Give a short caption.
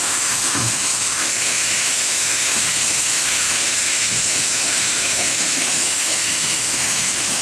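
Flour-dredged beef cutlets sizzling in hot oil in a frying pan, a steady hiss as they brown, with a few light clicks of a fork turning them.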